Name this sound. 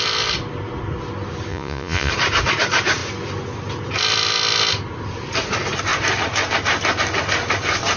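soap dispenser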